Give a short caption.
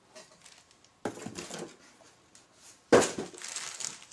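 Handling noise on a tabletop: a small plastic bag crinkling and metal tool parts being set down, in three short bursts.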